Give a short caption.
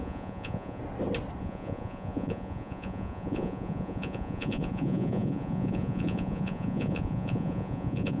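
JR Central Series 383 tilting electric train running at speed, heard from inside the leading car: a steady low rumble with frequent clicks from the wheels on the track.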